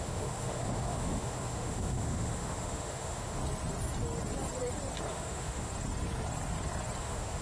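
Crickets trilling faintly and steadily, high-pitched, over a low outdoor background rumble.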